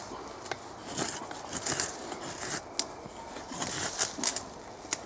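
A knife shaving curls off a damp wooden stick: several short scraping strokes about a second apart, with a few sharp clicks. The shavings are being cut as fire-starting tinder from rain-wet wood.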